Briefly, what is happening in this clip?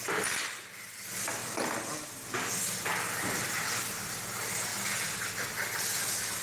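Pneumatic impact wrench undoing a van's wheel nuts.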